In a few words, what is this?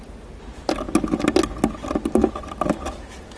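electric motor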